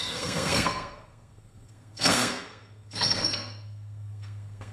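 A power drill driving a 3D-printed planetary-gear spool winch in three bursts, one about a second long and two shorter ones, hoisting a kayak. A steady low hum follows the last burst.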